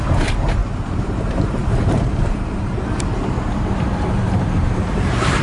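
Road vehicle running along the road, heard from inside the cabin: a steady low rumble of engine and tyres with a faint steady hum.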